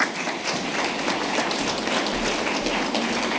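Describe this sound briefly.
Audience applauding: many hands clapping in a dense patter that starts a moment in and keeps going.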